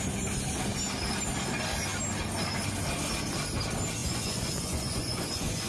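Hyundai crawler excavator's diesel engine running, with the clank and high squeal of its steel tracks as it travels over crushed stone.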